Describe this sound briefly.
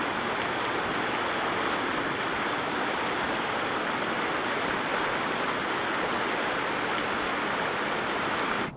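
Creek water rushing steadily over its bed.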